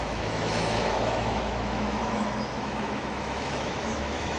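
Steady car interior noise heard from inside the cabin: a low engine hum under an even hiss.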